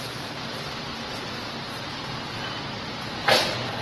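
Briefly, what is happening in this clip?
Leg-press paper plate making machine being worked.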